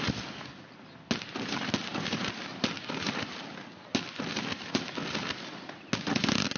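Fireworks display: a string of sharp bangs, roughly one a second with a quick cluster near the end, over a continuous hiss and crackle.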